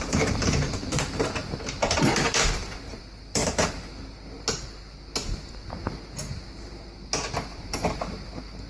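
Metal mounting tabs being slid and clicked into the slots along the top front edge of a dishwasher: a string of irregular clicks and light knocks, loudest around two seconds in.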